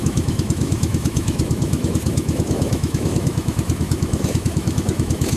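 Small boat's engine running steadily with a fast, even putter.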